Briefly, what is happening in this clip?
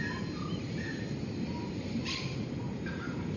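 Short chirping bird calls scattered over a steady low rumble.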